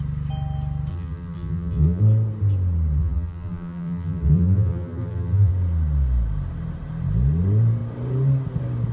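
2017 Kia Optima's 2.0-litre turbocharged four-cylinder engine, breathing through an aftermarket Street Demon performance exhaust, idling steadily and then revved in Park three times, each rev rising to about 3,500 rpm and falling back to idle, with a fourth rev starting near the end.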